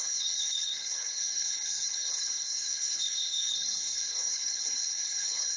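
Steady chorus of insects, a continuous high-pitched drone made of several unbroken tones.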